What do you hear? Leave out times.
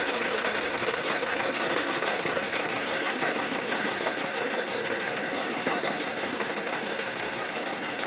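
Jensen 51 replica toy live-steam engine running steadily, its cylinder, flywheel, belts and gearing making a fast, even mechanical clatter.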